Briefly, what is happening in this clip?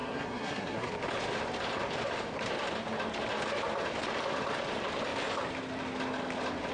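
Bus heard from inside while driving: the engine hums steadily and shifts pitch a few times as it changes speed, over a constant rumble of road noise, with scattered rattles and knocks from the bodywork.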